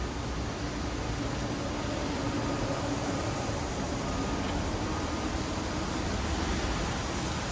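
Steady city street ambience: a continuous low traffic rumble with a faint wavering hum.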